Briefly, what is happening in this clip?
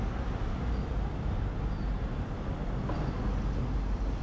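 Street traffic heard from a moving bicycle: a steady low rumble of road and wind noise.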